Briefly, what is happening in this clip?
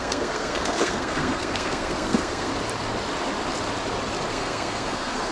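Steady rush of fast-flowing river water.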